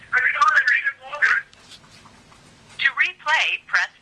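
A voice speaking in short phrases, played back from voicemail through a phone's loudspeaker, with a gap of near quiet midway.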